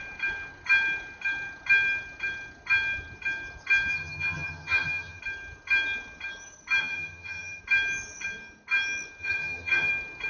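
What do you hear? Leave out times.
Level-crossing warning bell ringing in a steady, quick ding-ding-ding, each strike a bright, ringing tone, sounding with the flashing red lights to warn that a train is approaching.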